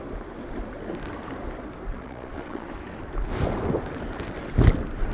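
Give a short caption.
Kayak paddling through white water.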